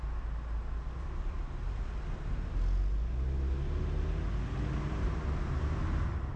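Car engine and road noise as the car pulls away from a standstill: a steady low rumble that grows louder about two and a half seconds in, with the engine note rising as it accelerates.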